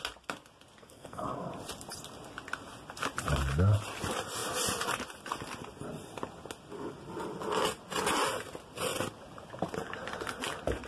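Scissors cutting open a taped cardboard parcel: irregular snips and scrapes of the blades through cardboard and packing tape as the flap is pulled apart.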